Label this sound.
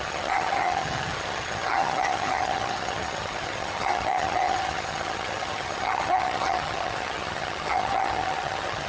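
dog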